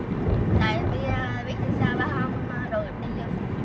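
Steady low road and engine rumble inside a moving car's cabin, with voices talking over it in short phrases.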